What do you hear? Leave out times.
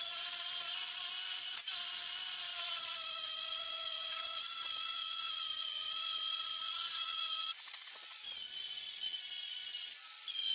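High-speed handheld rotary tool with a sanding drum grinding the steel tang of an old hatchet head: a high whine whose pitch wavers as the drum bites into the metal.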